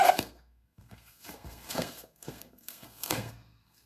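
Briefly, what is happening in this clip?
Scattered rustling and scraping as a plastic-wrapped courier parcel is handled.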